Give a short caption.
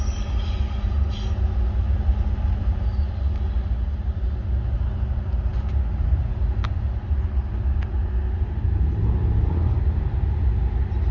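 Norfolk Southern freight train's diesel locomotives running.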